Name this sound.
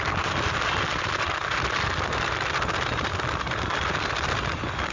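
car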